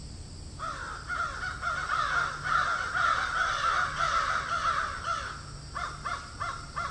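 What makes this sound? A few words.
bird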